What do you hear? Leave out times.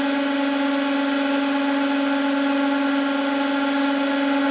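A 150-ton hydraulic press's pump running with a steady, unchanging hum while the ram moves down onto a stack of bubble wrap and begins to squeeze it.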